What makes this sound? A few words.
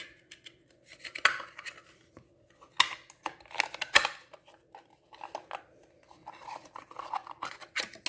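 plastic model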